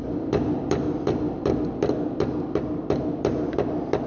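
Mallet blows tapping a new ABS sensor ring onto a VW/Audi rear wheel hub: a steady, even series of about a dozen sharp strikes, roughly three a second, seating the ring on the hub.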